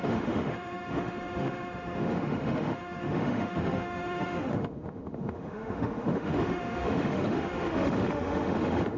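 Parrot Disco fixed-wing drone's electric motor and propeller whining over heavy wind rushing across the onboard microphone in strong wind. The whine holds a steady pitch for about five seconds, then drops and rises again, wavering in pitch until the end.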